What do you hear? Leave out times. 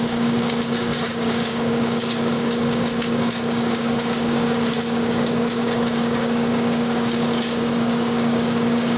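Agrinova AS10 self-propelled leaf vacuum running steadily, a constant engine hum under a rushing, crackling hiss of dry leaves being sucked up through its nozzle.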